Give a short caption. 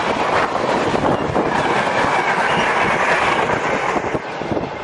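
Class 66 diesel-electric locomotive passing at speed with a freight train of empty flat wagons.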